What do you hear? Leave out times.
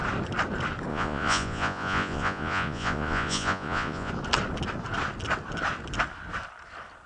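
A person running over forest ground with a head-mounted camera: quick, uneven footfalls with kit and camera jostling.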